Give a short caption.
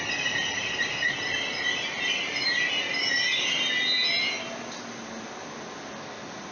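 Malpensa Express electric train running into an underground platform: a low rumble of the moving carriages.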